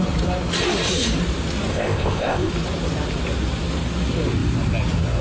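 Outdoor street sound with people's voices over a steady low engine hum from a nearby vehicle, and a short hiss about half a second in.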